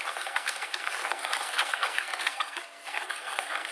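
Wire balloon whisk beaten by hand through cake batter in a plastic mixing bowl: rapid, steady clicking and rattling as the wires strike the bowl's sides.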